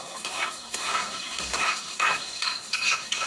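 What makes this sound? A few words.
spoon and pot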